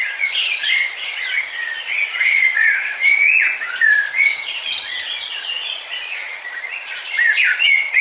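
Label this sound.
bird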